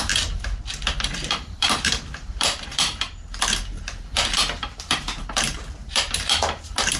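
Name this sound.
hand tools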